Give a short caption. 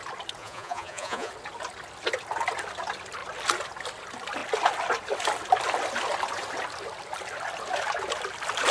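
Small waves lapping against the hull of a wooden rowing boat.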